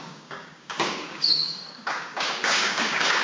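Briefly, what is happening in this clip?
Table tennis rally.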